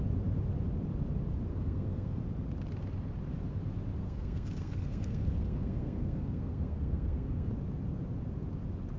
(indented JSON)
{
  "title": "Teufelsberg NSA Listening Post (ruin) - tower radome interior",
  "latitude": "52.50",
  "longitude": "13.24",
  "altitude": "114",
  "timezone": "GMT+1"
}